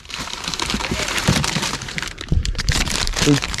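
Plastic bags crinkling and rustling as a hand rummages through a clear plastic storage bin of bagged items, in a continuous stream of crackles.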